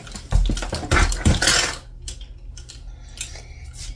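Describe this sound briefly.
Rustling and handling noise.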